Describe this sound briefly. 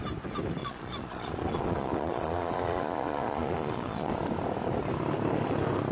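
A flock of seagulls calling over one another in many short overlapping cries.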